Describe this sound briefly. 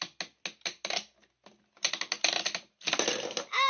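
Plastic clicking and rattling of a child's pop-up toy as its buttons are pressed.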